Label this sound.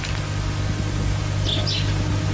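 campfire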